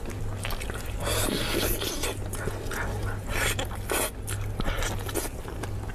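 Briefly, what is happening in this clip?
Close-miked biting and chewing of saucy braised beef bone meat (niu wo gu), a run of irregular short wet clicks, over a steady low hum.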